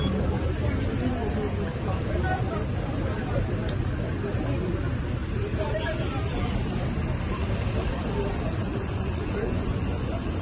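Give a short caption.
Engines of armored vehicles and a pickup truck running close by as a steady low rumble, with people's voices talking over it.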